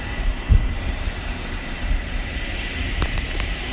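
Wind buffeting the microphone: an uneven low rumble that swells in gusts, with a steady hiss above it.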